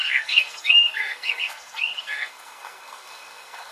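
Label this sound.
bird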